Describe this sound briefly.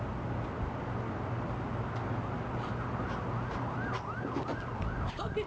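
Steady traffic noise.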